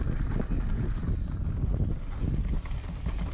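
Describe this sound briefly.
Wind buffeting a camera microphone on a mountain bike riding down a rough dirt trail, with the steady rattle and knocks of the bike and its tyres jolting over bumps and roots.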